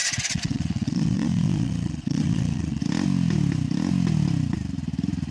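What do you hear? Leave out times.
TVS Apache RTR 200's single-cylinder engine breathing through a short stainless-steel full-system performance exhaust.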